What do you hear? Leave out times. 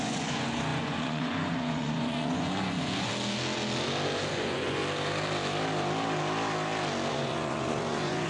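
Supercharged engine of a mini tractor puller running at high revs under full load as it drags the weight sled, its pitch wavering up and down.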